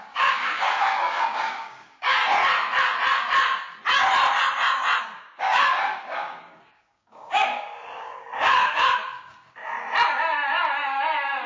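Shiba Inu howling in a string of about eight drawn-out calls, each a second or two long. The last and longest call wavers in pitch.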